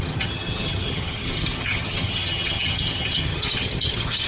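Hot oil sizzling, with scattered pops, around an egg-dipped chicken cutlet deep-frying in a pan.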